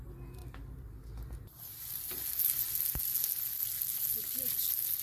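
Triangular piece of dough frying in shallow oil in a cast-iron pan, a steady sizzle that starts suddenly about a third of the way in. Before it there is a low hum with a few clicks, and a single sharp knock comes near the middle.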